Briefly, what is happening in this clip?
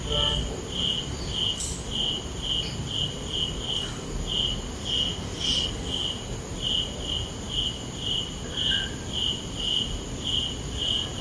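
Insect chirping, a cricket by its sound.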